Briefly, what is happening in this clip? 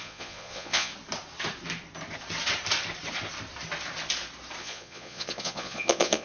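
Light, scattered clicks and taps of small phone parts and tools being handled during phone reassembly.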